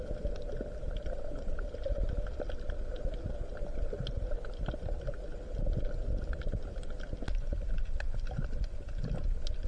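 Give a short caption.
Sea water heard through a camera held underwater: a muffled, steady rumble of moving water and bubbles, with scattered sharp clicks.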